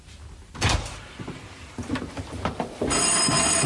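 A single thump about a second in, then an electric bell starts ringing steadily about three seconds in, the doorbell signalling a visitor at the door.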